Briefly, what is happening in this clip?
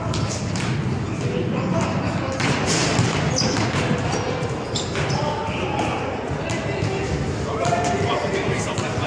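Basketballs bouncing on a hardwood gym floor in a large hall, many short thuds throughout, with people talking in the background.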